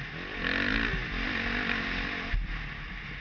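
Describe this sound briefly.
Honda CRF450R motocross bike's single-cylinder four-stroke engine, ridden hard on a dirt track.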